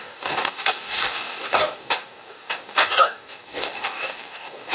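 Irregular light knocks, clicks and scrapes of a softwood board being handled and shifted on a workbench.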